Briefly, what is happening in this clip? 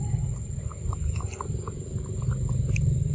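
Macaque eating a ripe mango close to the microphone: wet smacking and chewing clicks over a low rumble, with a steady high insect whine behind.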